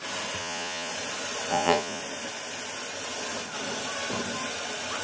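Kitchen tap running steadily as peeled carrots are rinsed under it, with a brief clatter about two seconds in.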